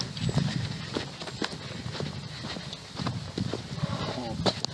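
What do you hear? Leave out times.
Footsteps on stony, gravelly ground while walking, a string of short irregular clicks over a low rumble of wind on the microphone.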